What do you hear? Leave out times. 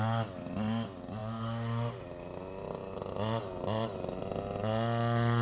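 RC car's small engine revving hard.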